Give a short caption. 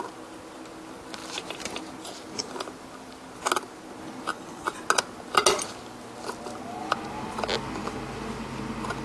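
Tape-wrapped pliers crimping a tachometer's chrome bezel rim back down a little at a time: scattered small metal clicks and ticks.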